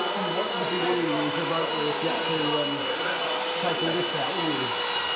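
Flex rotary polisher with a foam pad running steadily on a painted bonnet panel, a constant motor whine over a rushing whirr.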